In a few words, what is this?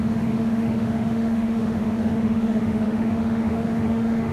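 machinery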